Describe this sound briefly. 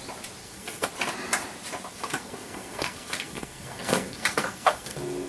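Domestic cat meowing to demand food.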